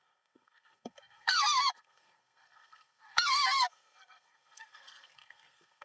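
Geese honking: two loud bursts of quick, wavering honks about two seconds apart, then fainter honks.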